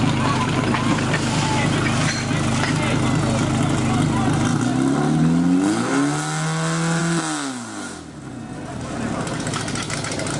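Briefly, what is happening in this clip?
Portable fire pump engine running steadily.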